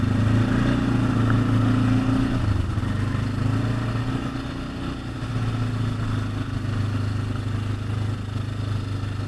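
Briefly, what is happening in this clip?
An ATV engine running steadily while riding along a trail.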